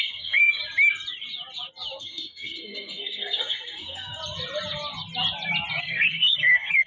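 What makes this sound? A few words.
songbird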